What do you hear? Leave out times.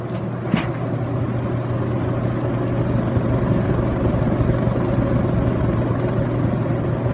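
TAT Oceanway II ceiling fan running at speed: a steady motor hum under the whoosh of the blades moving air.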